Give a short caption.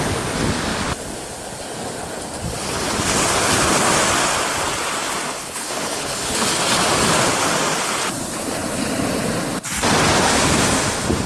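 Small sea waves breaking and washing up on a sandy beach, the surf swelling and ebbing, with wind rumbling on the microphone. The sound shifts abruptly a few times where shots are cut together.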